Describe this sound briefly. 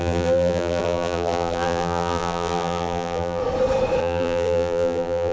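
Stage storm soundscape.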